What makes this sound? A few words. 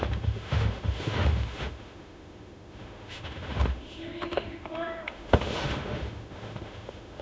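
footsteps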